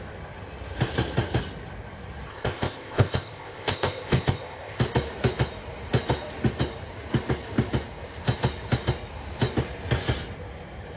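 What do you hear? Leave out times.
A train rolling past at steady speed.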